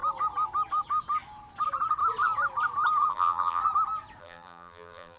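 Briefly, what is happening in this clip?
Zebra dove (perkutut) cooing.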